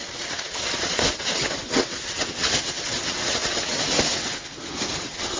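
Clear plastic wrapping crinkling and rustling continuously as it is handled and pulled off a monitor's round metal stand base.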